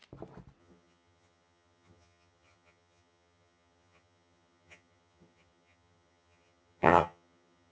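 Small clicks and taps of silver-plated copper wire and hand tools being handled on a work surface. There is a short cluster of knocks about half a second in and one louder clack near the end.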